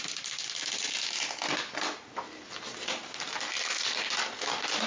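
Thin clear plastic shrink wrap crinkling and crackling as it is pulled open by its tear tab and peeled off a phone box, in two busy spells with a quieter moment in the middle.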